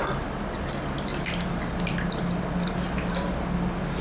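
Leftover broth trickling and dripping from a tilted frying pan into a bowl, heard as faint scattered drips and ticks over a low steady hum.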